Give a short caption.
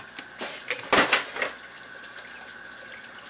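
Dishes being washed by hand under a running kitchen faucet: a steady stream of water into a stainless-steel sink, with irregular clinks and clatters of dishes and cutlery knocking together and against the sink.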